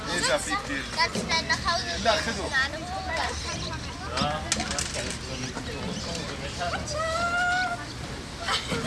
Lohmühle, playground
Sat., 30.08.2008, 17:00
children, playground slide, arab men gaming
Berlin, 30 August, 17:00